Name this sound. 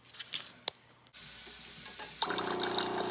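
water dispenser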